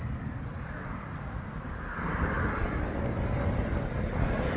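Jet engine noise from a fighter jet in flight, a steady rushing sound that grows louder from about two seconds in as the jet comes closer.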